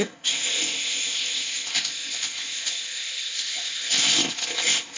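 Water splashing and trickling steadily into a backyard koi pond, briefly louder twice near the end.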